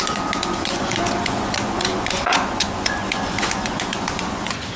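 Small knives slicing young green bananas held in the hand, several people cutting at once: a quick, irregular run of sharp clicks, several a second.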